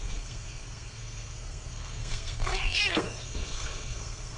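Domestic cat giving a single meow a little under three seconds in, its pitch rising and then falling.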